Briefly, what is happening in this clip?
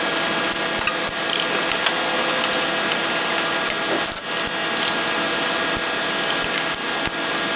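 Scattered clicks, clinks and knocks of metal and plastic car parts and hand tools being handled and fitted at the front of an engine bay.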